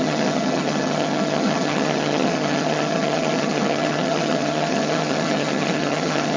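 Explosion-proof soil vapor extraction blower running steadily under vacuum, a constant hum with several steady tones.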